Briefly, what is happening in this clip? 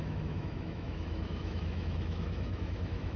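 Union Pacific diesel yard locomotives running with a deep, steady engine rumble as they pull a string of hopper cars, one unit throwing dark exhaust smoke under load.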